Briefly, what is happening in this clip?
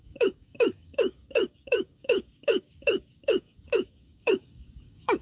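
Watercock (keb-keb) calling: a long series of short, sharp 'keb' notes.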